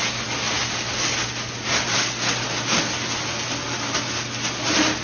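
Plastic wrapping crinkling and rustling as drill press parts are unwrapped and lifted out of the box, with sharper crackles about two, three and five seconds in.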